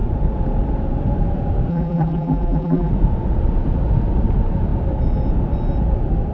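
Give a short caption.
Wind rushing over the microphone of a hang glider in flight: a heavy low buffeting with a steady, slightly wavering whistle. Faint short high beeps come in runs now and then.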